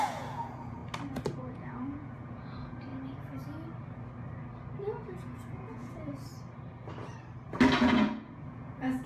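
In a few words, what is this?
hair dryer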